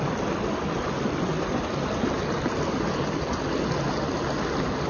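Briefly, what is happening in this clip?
Shallow creek water running over rocks in riffles: a steady, even rushing.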